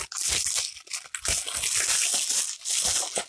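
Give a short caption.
Clear plastic packaging crinkling and rustling in the hands as it is pulled from a small cardboard box, in irregular bursts with short pauses.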